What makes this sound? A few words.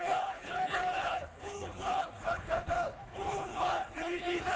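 crowd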